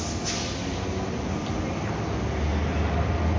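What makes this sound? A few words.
vehicle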